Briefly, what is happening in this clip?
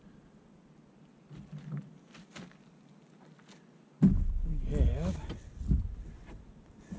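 Low background with faint ticks.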